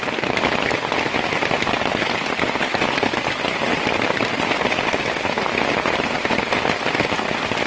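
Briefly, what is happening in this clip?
Steady heavy rain, a dense even patter of drops.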